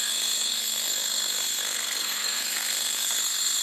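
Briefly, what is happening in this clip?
Radio-controlled model helicopter in flight.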